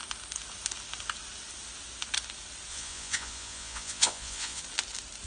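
Two eggs frying in a ceramic non-stick pan, sizzling with a steady hiss and irregular sharp pops and crackles.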